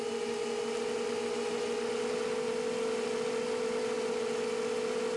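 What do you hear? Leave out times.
Racing quadcopter's four Lumenier FX2000kv brushless motors spinning Gemfan 5x3 props in steady low flight.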